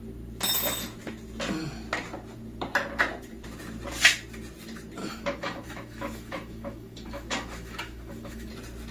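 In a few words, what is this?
office chair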